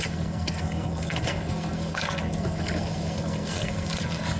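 A boat's engine idling with a steady low hum, with a few brief clicks over it.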